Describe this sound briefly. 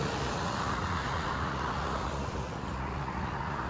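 Road traffic at an intersection: a car passing on the street.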